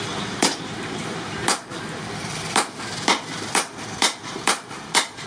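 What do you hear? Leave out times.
Blacksmith and striker hammering red-hot car-axle steel on an anvil with a hand hammer and a sledgehammer.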